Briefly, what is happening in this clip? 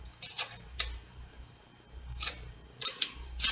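Scattered light plastic clicks and taps from fingers handling and pressing parts into a Kato No. 6 model railroad turnout as it is put back together after an internal wire repair.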